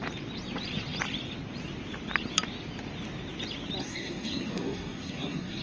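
Small birds chirping and twittering in the background over a low, steady rumble of distant noise, with two sharp clicks about two and a half seconds in.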